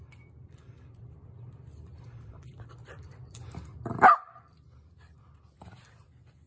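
Shetland sheepdog growling steadily in play, with one loud bark about three and a half seconds in and another bark just at the end.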